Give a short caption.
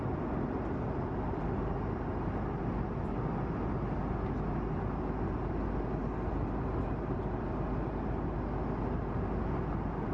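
Steady roar of an Airbus A330-300 airliner cabin in flight: airflow and engine noise.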